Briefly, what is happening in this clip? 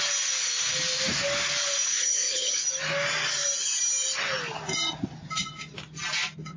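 Angle grinder with a cut-off disc cutting through steel tubing: a steady whine over a harsh hiss.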